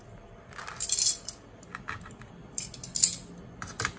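Handling noise: two short bursts of crackling and rustling, about a second in and about three seconds in, as a split bread roll is picked up off a metal baking tray, with a sharp click near the end.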